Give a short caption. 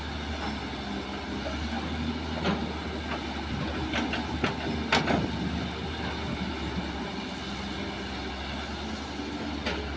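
Kobelco SK200 hydraulic excavator's diesel engine running steadily under load while it digs soil, with occasional sharp knocks from the digging.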